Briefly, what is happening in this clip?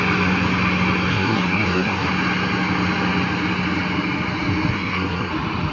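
Yanmar YH850 combine harvester's diesel engine and working machinery running steadily as it cuts rice, growing slowly fainter as the machine moves away.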